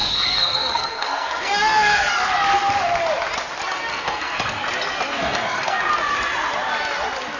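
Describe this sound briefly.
Basketball game in a school gym: a ball bouncing on the hardwood court under the shouts and chatter of players and spectators.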